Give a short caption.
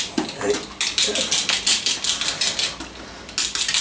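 Potatoes being peeled fast.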